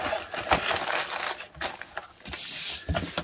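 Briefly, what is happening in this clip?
Plastic bag crinkling and rustling in uneven handfuls, with a few light clicks, as a cross stitch kit is packed up or unpacked.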